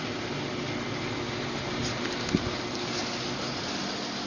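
Steady low background hum, with a few faint taps a little past two seconds in.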